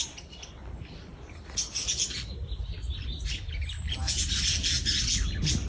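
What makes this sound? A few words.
budgie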